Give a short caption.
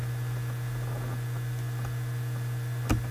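Typing on a computer keyboard in two short bursts of rapid key clicks, with a few single clicks besides, over a steady low electrical hum.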